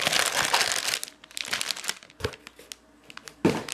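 Plastic packet of soft-plastic fishing worms crinkling as it is handled and pulled out of a cardboard box. The crinkling is densest for about the first second, then breaks into scattered crackles, with one sharp loud rustle near the end.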